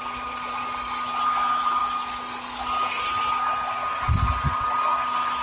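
Philips HP8108/02 compact hair dryer running on its high-speed hot setting: a steady rush of air with a thin, even motor whine. A couple of short low thumps come about four seconds in.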